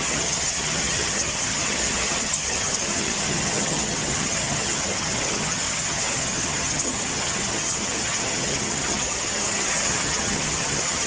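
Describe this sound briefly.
Heavy rain falling in a steady downpour.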